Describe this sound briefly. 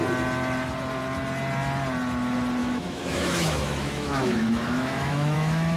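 Ducati 916 V-twin sport bike engines running hard at speed.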